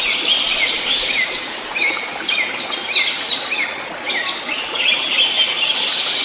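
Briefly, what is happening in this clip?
Many songbirds chirping and trilling at once, a dense chorus of short, quick notes over a steady background hiss.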